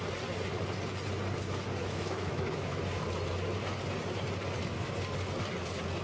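Car shredder tearing up scrap cars: a continuous loud metal clatter and grinding over a steady low hum.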